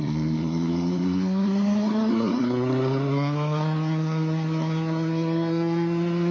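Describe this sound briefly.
1987 Saab 900 Turbo's 16-valve turbocharged four-cylinder engine doing a full-load pull on a rolling-road dyno.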